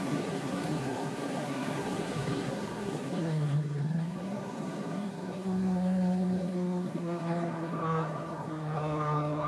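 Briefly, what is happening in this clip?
2007 Honda Civic Si's supercharged 2.0-litre four-cylinder engine running hard at high revs, heard from inside the cabin over steady road and wind noise. The engine note holds steady.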